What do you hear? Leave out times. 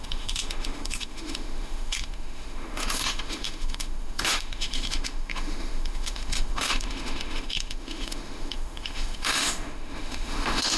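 Small plastic and metal parts of a GFCI receptacle clicking and scraping as it is pried apart with a small screwdriver: irregular light clicks throughout.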